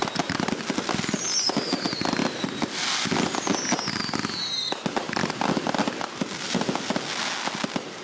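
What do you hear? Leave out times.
Consumer fireworks going off in a long, dense barrage of crackling and popping.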